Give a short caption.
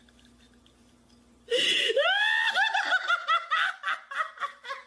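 A person laughing.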